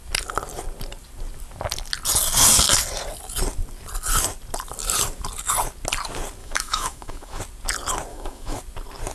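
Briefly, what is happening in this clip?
Crisp raw apple eaten close to a clip-on microphone.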